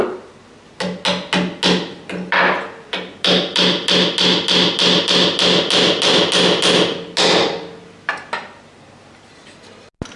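Hammer striking wooden strips of a homemade frame: a few spaced blows, then a fast even run of about four to five strikes a second, then a couple of lighter taps near the end.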